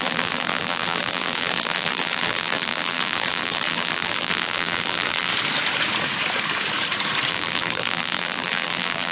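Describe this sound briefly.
Small moorland stream splashing steadily over rocks in a little waterfall into a pool.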